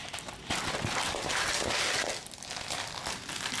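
A folded diamond painting canvas with its clear plastic protective film being unfolded by hand, the film crinkling and crackling. The crinkling is loudest from about one to two seconds in, then eases.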